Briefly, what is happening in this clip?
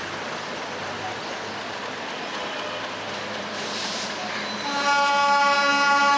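Diesel locomotive horn.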